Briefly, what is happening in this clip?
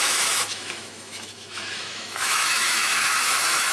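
Airbrush spraying paint past a paper mask in bursts of hiss.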